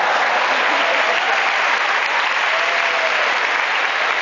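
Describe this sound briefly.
Theatre audience applauding steadily, with a few voices calling out over the clapping.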